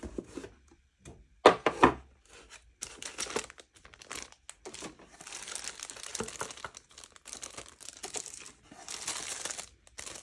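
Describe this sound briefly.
Clear plastic bags around plastic model-kit parts crinkling and rustling as they are handled in a cardboard box, in irregular bursts.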